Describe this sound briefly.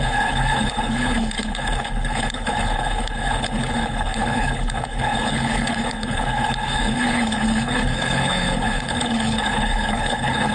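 Off-road race buggy's engine heard onboard, running hard with its pitch rising and falling again and again as the throttle comes on and off over the dirt track. Short knocks and rattles from the rough ground run through it.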